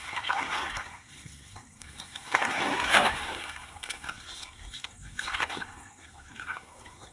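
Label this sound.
water splashing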